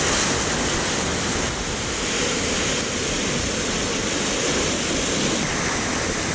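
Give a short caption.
Heavy surf breaking and washing over rocks: a loud, steady rush of sea water.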